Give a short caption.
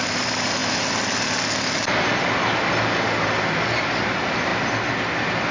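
Case skid steer loader's diesel engine running steadily as the machine works, its bucket pushing and scooping broken pavement.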